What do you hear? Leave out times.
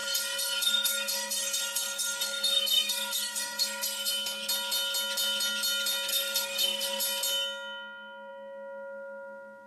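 Motor-driven mechanical railway crossing bell: the striker hammers the gong in a rapid, even ring.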